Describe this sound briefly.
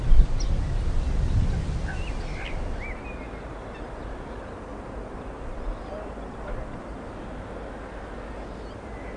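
Wetland ambience over a steady distant city hum, with a few faint calls of waterfowl and small birds.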